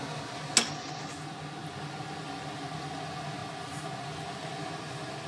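A steady mechanical hum, with one sharp metallic clink about half a second in as chicken is laid into the steel pot; the sound cuts off suddenly just before the end.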